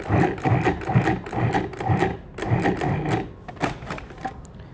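Food processor pulsed in short repeated bursts, its blade cutting cold cubed butter into flour until the mix is a coarse meal. The pulses stop about four seconds in.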